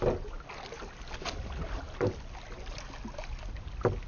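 Wind buffeting the microphone in a steady low rumble, with three dull knocks about two seconds apart.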